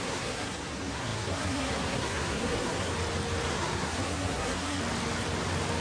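Churning wake water rushing and splashing behind a moving motorboat, with a low steady hum underneath.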